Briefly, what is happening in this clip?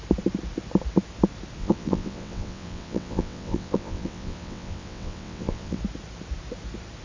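Stomach and gut gurgling while a steak meal is being digested.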